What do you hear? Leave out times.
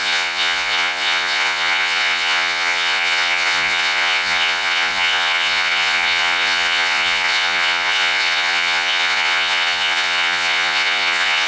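Sustained applause from a room full of people, a dense crowd of clapping hands.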